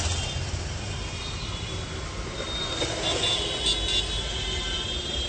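Busy city street traffic: a steady rumble of motorbikes and cars, with a vehicle horn tooting briefly about two and a half seconds in.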